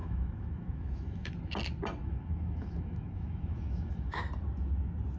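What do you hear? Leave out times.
Tableware being handled on a table: a handful of short, sharp clinks and light knocks.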